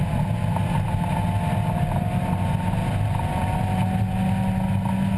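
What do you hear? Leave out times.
A 1994 Mazda Miata's 1.8-litre four-cylinder engine run hard on track, heard from inside the cabin over tyre and wind noise. The revs climb slowly and drop back several times as the driver works through the gears.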